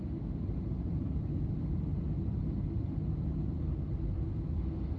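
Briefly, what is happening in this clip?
Cabin noise of a Boeing 737-700 taxiing: its CFM56-7B turbofan engines run at low taxi power as a steady low drone.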